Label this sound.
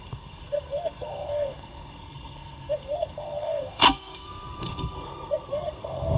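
dove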